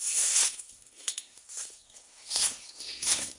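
Footsteps crunching on loose track ballast and brushing through dry grass, a handful of uneven steps with a few sharp clicks between them.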